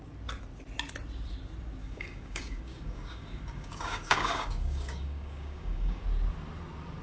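Small metal tools and parts clinking on a workbench: a few sharp clicks, then a longer clattering rattle about halfway through, over a low rumble.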